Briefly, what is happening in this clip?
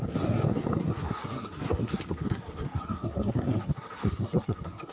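Wind buffeting the microphone and water lapping against the hulls of outrigger fishing boats at sea: an irregular low rumble that rises and falls in gusts.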